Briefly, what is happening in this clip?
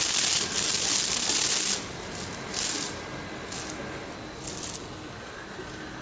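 Automatic car wash heard from inside the car.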